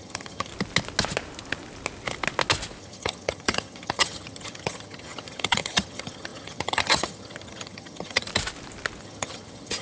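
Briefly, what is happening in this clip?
A knife carving a long wooden stick.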